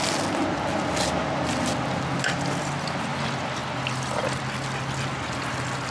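Water running from a foot-pedal dog drinking fountain into its metal bowl, a steady trickle and spray, with one sharp click about two seconds in.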